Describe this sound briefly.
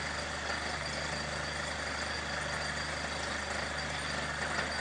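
Borewell drilling rig running steadily.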